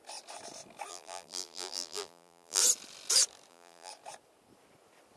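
A quick run of short scraping, rubbing sounds, then two louder rasping scrapes about half a second apart about halfway through, after which it goes quiet.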